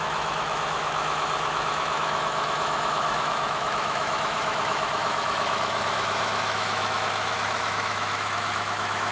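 New Holland TM140 tractor's diesel engine idling steadily.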